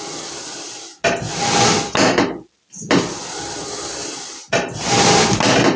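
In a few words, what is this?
box bellows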